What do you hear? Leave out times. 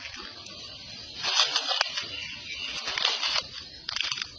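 Four short bursts of crackling, rustling noise over a steady high hiss.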